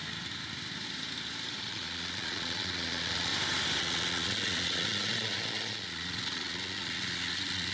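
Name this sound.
lawn tractor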